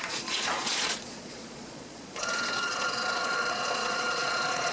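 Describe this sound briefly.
A glass jar shuffled into place on a woven straw mat, a brief rustling scrape.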